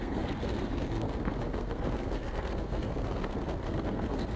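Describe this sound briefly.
Steady wind rush buffeting the microphone of a camera on a road bike ridden at speed, heaviest in the low rumble.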